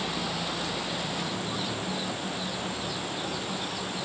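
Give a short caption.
Outdoor ambience.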